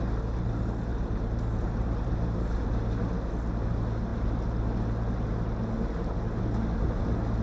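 Bass boat's outboard motor running steadily as the boat moves along, a constant low hum under wind buffeting the microphone.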